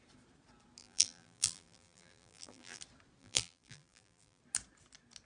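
Metal clicks from a freshly picked Taylor padlock and the pick tools in its keyway being handled: four sharp clicks spread over several seconds, with softer rattling in between.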